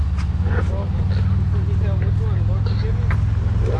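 A steady low rumble of vehicle noise, with faint voices talking in the background.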